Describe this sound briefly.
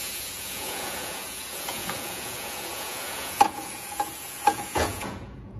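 A steady hiss.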